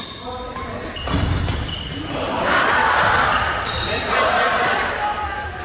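Badminton rallies on a gymnasium's wooden floor: sharp clicks of rackets striking shuttlecocks and short high squeaks of sneakers on the floor, with voices echoing in the hall, loudest around the middle.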